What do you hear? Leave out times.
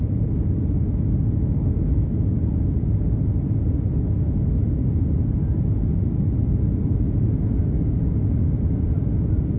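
Steady low drone of an airliner heard from inside the passenger cabin: engine and airflow noise that runs on evenly without change.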